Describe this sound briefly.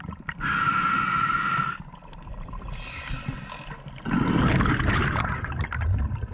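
Scuba diver breathing through a regulator underwater.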